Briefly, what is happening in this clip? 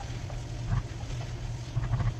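Steady low hum of an induction cooktop, with a few scattered clinks and knocks of utensils against the pot as rice and dal are added to the cooking masala.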